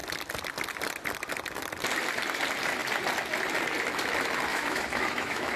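A crowd applauding. The dense clapping thins about two seconds in, giving way to steadier crowd noise.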